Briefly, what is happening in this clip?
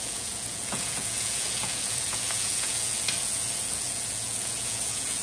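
Sirloin steaks searing in butter with garlic and rosemary in a frying pan, a steady sizzle. A few sharp clicks from metal tongs tapping the pan.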